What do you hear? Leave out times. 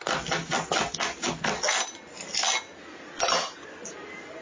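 Knife chopping a chocolate bar on a wooden cutting board.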